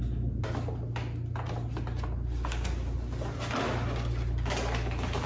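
Water in a small tank being smacked, one sharp slap about three and a half seconds in among scattered small clicks and splashes, over a steady low hum.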